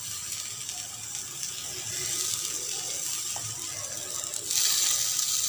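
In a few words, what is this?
sizzling griddle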